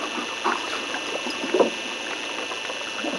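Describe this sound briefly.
Canoe paddling: paddles dipping and water trickling and splashing off the blades, with scattered light knocks, over a steady high whine.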